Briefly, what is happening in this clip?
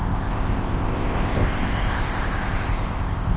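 Low road and tyre rumble heard inside the cabin of a Volkswagen ID.3 electric car as it slows from about 15 km/h to a standstill.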